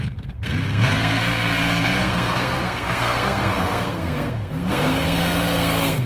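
Mud bogger's race engine at full throttle through a mud pit. It revs up sharply about half a second in and holds high, drops briefly about four seconds in, then climbs again before falling off near the end.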